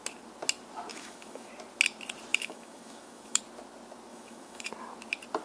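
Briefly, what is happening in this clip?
Scattered small, sharp clicks and taps of a hand tool against the axles and wheels of a vintage Hot Wheels Redline die-cast car as an axle is bent to straighten its steering.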